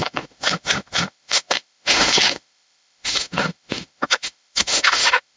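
A string of short, sharp clicks and scrapes, with dead-quiet gaps between, as a hand rolls a portable Bluetooth speaker over a table and sets it upright.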